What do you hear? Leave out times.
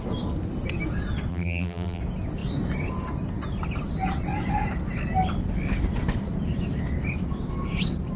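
A flock of house crows at a food bowl.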